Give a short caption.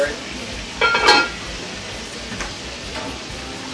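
Food frying in a pan on a gas range with a steady sizzle, while a metal spoon stirs and knocks against the pan. There are a few sharp metal knocks.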